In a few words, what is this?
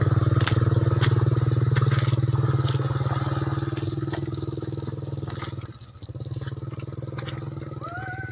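motorcycle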